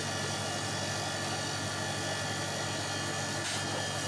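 Steady low mechanical hum with faint steady high tones over it, typical of the cutting room's machinery, and one sharp knock on the steel counter about three and a half seconds in while a large carp is being scaled.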